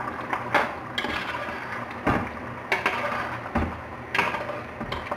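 Ladle stirring a meat stew in an aluminium pot, with about eight sharp knocks and scrapes against the pot's sides.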